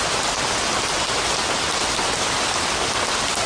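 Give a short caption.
Steady, even rain with scattered sharp drop ticks over the hiss.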